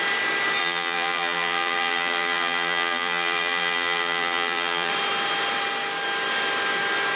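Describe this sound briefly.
Router mounted in a router table running steadily with a high whine, its bearing-guided roundover bit rounding over the edge of a board fed past it by hand.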